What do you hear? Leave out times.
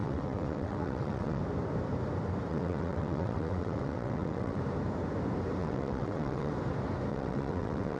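Engines and machinery of a 72 m offshore supply vessel running steadily as she moves slowly astern close by: an even, low running noise with a faint steady whine over it.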